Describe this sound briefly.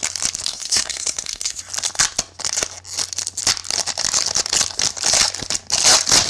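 Plastic wrapper of a trading-card pack crinkling and tearing as it is opened by hand.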